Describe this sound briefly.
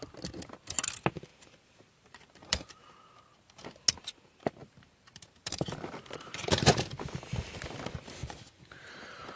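Small hard-plastic model-kit parts handled and pressed together by hand: scattered light clicks and short clatters as pieces snap into place.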